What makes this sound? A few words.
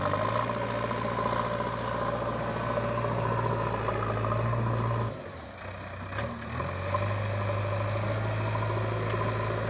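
backhoe loader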